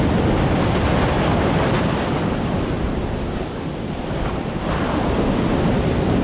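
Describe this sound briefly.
Ocean surf breaking and washing over the shallows: a continuous loud rush of water that swells and eases as the waves come in and draw back.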